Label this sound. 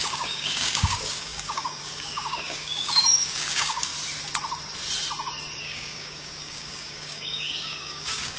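bird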